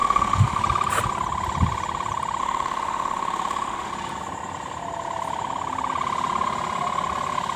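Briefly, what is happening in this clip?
Kite hummer (sendaren) with a 3-metre mica ribbon buzzing in the wind above a flying pegon kite: a loud, steady, rapidly pulsing drone that wavers slightly in pitch.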